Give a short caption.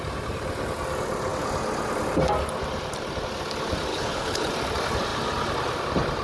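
JCB 3DX backhoe loader's diesel engine running steadily while the machine carries a concrete culvert pipe on its front loader.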